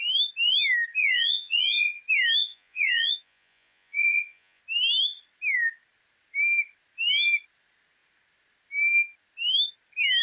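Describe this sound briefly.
João-pinto (orange-backed troupial) singing: a long series of loud, clear whistled notes, many sliding up or down, delivered in phrases with short pauses between them.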